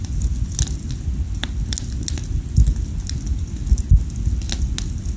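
Wood bonfire burning, with a low steady rumble and scattered sharp crackles and pops from the burning wood. A louder low thump comes about four seconds in.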